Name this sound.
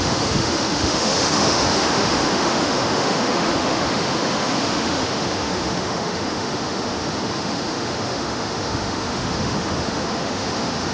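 ocean waves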